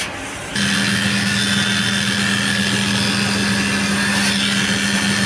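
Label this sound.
hair clippers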